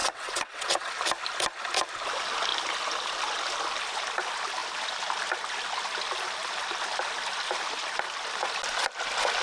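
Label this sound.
knife chopping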